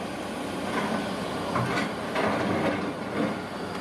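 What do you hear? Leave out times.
Kobelco hydraulic excavator's diesel engine running steadily under load while it loads sand and stone into a steel dump truck, with frequent irregular clatter and knocks of rock and the bucket striking the truck body.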